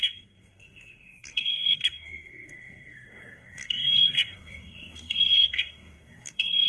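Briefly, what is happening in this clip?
Prenjak calling.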